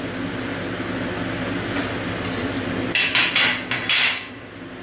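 A cluster of sharp metallic clicks and clatters about three to four seconds in, like a loose metal fan grille being handled and set down, over a steady low hum.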